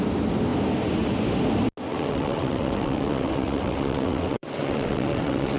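Water sprays and conveyor machinery of a strawberry washing and sorting line running: a steady, dense rushing noise that breaks off for an instant twice.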